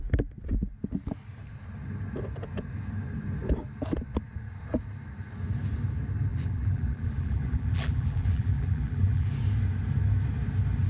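A steady low rumble with scattered sharp clicks and taps of thermostat wires and tools being handled at a furnace's control board.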